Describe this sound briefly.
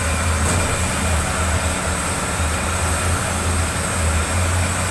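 Aluminium pot of water with pumpkin and potato pieces boiling hard on a gas stove burner: a steady rushing noise of flame and bubbling water with a low, uneven rumble.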